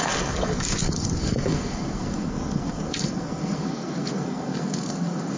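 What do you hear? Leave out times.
Water splashing and sloshing around a kayak in short, scattered bursts.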